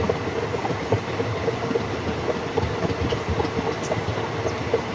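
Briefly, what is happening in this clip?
Indian Railways passenger coach running at speed, heard at its open window: a steady rumble of wheels on rail, with a steady hum and scattered sharp clicks and knocks from the wheels and running gear.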